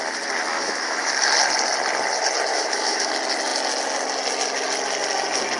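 Small Robinson piston helicopter lifting off and climbing away: steady engine and rotor noise that gets a little louder about a second in.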